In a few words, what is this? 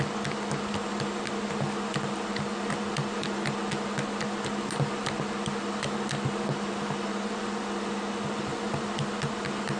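slime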